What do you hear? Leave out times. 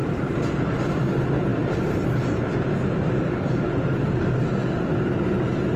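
A New York City subway train running through a tunnel, heard from on board: a steady, loud rumble of the wheels on the rails.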